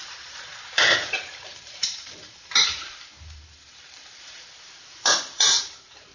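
A spatula knocking and scraping against a stainless steel wok as water spinach is tossed in a stir-fry. There are five sharp strikes: a loud one about half a second in, two smaller ones, then two close together near the end.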